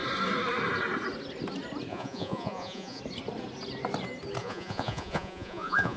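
A horse whinnies loudly for about the first second, then the hoofbeats of a horse cantering around a show-jumping course, with a few sharp knocks a little past the halfway mark.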